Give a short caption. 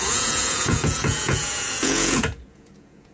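Drill-driver running a screw through a small aluminium bracket into timber, in three runs with a high whine. The last run is the longest.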